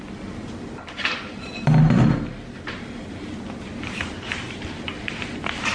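Pizza dough being worked on a floured granite countertop with a wooden rolling pin: light knocks and rubbing, and one heavy thump about one and a half seconds in. A steady rushing noise starts near the end.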